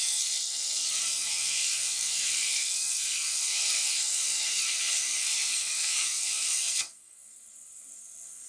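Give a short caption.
CNC plasma torch cutting sheet metal.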